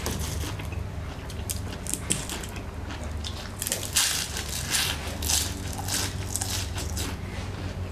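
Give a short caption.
Crunching bites of fried lumpia shanghai (Filipino spring rolls) being eaten, with chewing.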